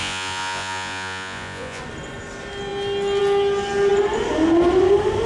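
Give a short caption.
Nankai 2000 series electric train pulling out.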